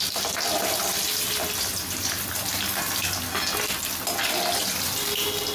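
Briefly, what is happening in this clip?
Khoira fish frying in shallow oil in an aluminium wok.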